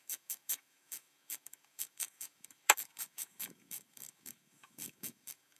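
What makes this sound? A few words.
wire tensioner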